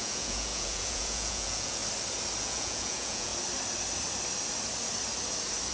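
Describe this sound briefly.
Garden hose spray nozzle hissing steadily as water sprays onto a stone flagstone floor, wetting its lime-and-sand mortar joints.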